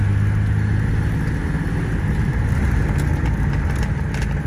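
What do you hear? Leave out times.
Engine drone and road noise from inside the cabin of a vintage car being driven: a steady low hum that shifts up and down in pitch several times as the speed changes, with a few faint clicks and rattles.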